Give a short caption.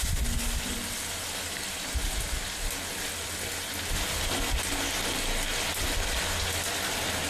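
Chopped broad beans, onion and tomato sizzling steadily in hot oil with water just added, while a wooden spatula stirs through them in a non-stick pan, with a few soft knocks of the spatula against the pan.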